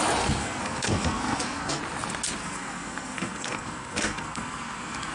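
About half a dozen sharp knocks and clicks, spread unevenly, from wooden boards and metal hardware being handled and fitted on a plywood wood-chipper chip box, over a steady background hiss.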